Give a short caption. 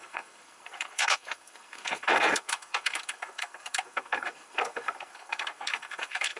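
Metal clinks, rattles and knocks from a rolling book cart's metal frame and basket being handled and taken apart.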